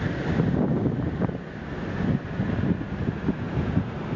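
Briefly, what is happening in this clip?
Jet engines of a large four-engine freighter on the runway.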